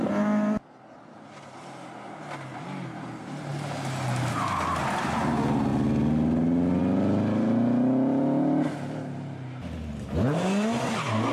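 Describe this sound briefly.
Rally car engines at full throttle, revving hard through the gears, their pitch climbing and dropping again and again as the cars accelerate and brake for bends. The sound changes abruptly several times as one car gives way to another, including Mk2 Ford Escorts.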